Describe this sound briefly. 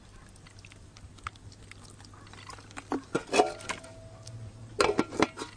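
Outdoor cooking over a wood fire: scattered knocks, clatter and handling noises over a low steady hum.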